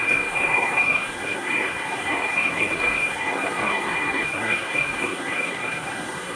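Hospital monitoring equipment sounding a steady high-pitched tone over a constant machine hum, with a short cluster of alarm beeps at several pitches about six and a half seconds in.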